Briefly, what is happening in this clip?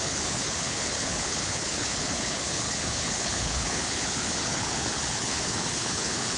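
Steady, unbroken rush of the Vânturiș waterfall's falling water, with a few low bumps on the microphone.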